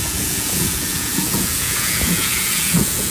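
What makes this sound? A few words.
steam locomotive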